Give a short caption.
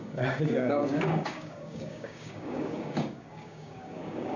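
Kitchen cabinet drawers being pulled out and pushed shut on their runners, with several sharp knocks as they stop.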